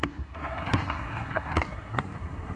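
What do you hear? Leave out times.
Fireworks display.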